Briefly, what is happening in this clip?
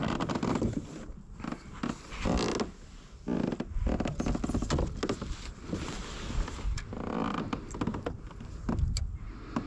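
Fishing rods and tackle being handled in a kayak: irregular knocks, clicks and creaks.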